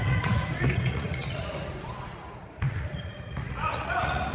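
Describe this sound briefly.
Basketball being bounced on a hardwood gym floor during play, repeated sharp thuds echoing in a large hall.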